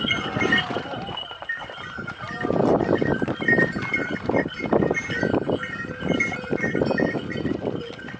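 Pack horses walking down a rocky trail: irregular hoof strikes on stone, with bells ringing steadily over them.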